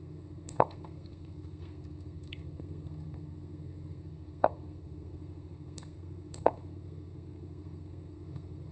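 Move sounds of an online chess board: three short, sharp clicks a few seconds apart, about half a second in, about four and a half seconds in and about six and a half seconds in, each marking a piece being played. Fainter ticks come near them, over a steady low hum.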